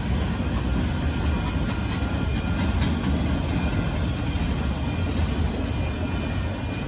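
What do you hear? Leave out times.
Freight train of enclosed autorack cars rolling past, a steady rumble of steel wheels on the rails.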